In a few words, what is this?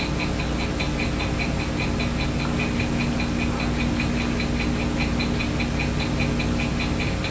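ticking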